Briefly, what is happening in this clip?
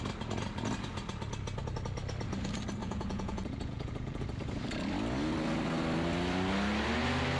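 Paramotor engine and propeller running at a low throttle.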